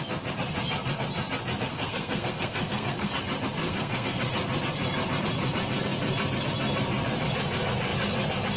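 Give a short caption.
Rail King remote-control toy train running along plastic track through shallow water: a steady rattling hiss of its small motor, wheels and the water around the track.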